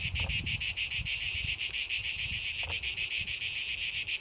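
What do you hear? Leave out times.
A steady, unbroken chorus of cicadas, a dense rapid buzzing that holds at one level throughout.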